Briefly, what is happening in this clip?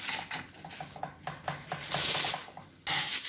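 Hands fitting a blowtorch's green handle over its brass fitting: irregular rubbing, scraping and light clinks of metal parts, with a couple of sharper clicks.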